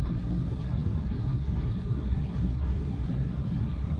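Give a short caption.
Steady cabin noise inside an Embraer E170/E175 regional jet in flight: a deep rumble of the turbofan engines and airflow with an even hiss over it, and a faint steady high whine.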